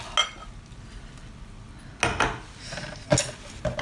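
Sharp clinks and clicks of shellfish shells and dishware against a bowl: one about half a second in, then a few quick clusters in the second half.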